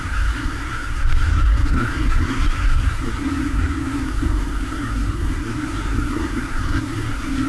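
Wind rumbling against a GoPro camera's microphone on a moving chairlift, with a steady, even hum under it.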